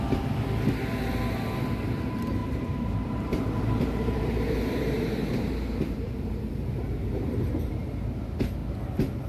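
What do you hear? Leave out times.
Regional passenger multiple-unit train passing close by at low speed: a steady low running rumble with a faint whine, and a few sharp clicks as the wheels cross rail joints.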